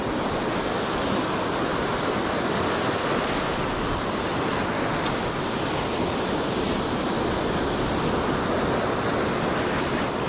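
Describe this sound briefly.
Pacific Ocean surf washing steadily onto the beach.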